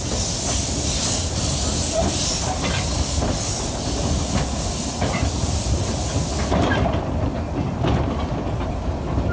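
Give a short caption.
Narrow-gauge steam train heard from an open passenger coach.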